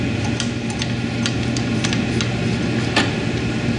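Scattered light clicks and taps of hands working the feed roller and pushing the band into a banding machine's feed track, over a steady low hum.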